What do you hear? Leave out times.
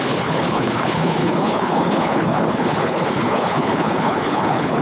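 Diesel freight train.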